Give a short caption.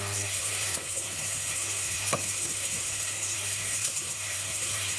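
Circular saw running at full speed, a steady motor hum with a high hiss, broken a few times by sharp knocks as red onion pieces hit the blade and are flung against the enclosure.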